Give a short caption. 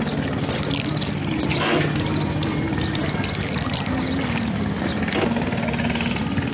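Small boat's engine running slowly and evenly, its pitch shifting slightly a couple of times.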